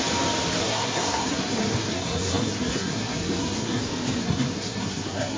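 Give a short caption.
Steady rumble and hiss of a passenger train running, heard from inside the coach's corridor.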